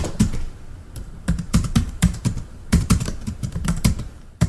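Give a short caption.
Typing on a computer keyboard: a fast, irregular run of keystroke clicks.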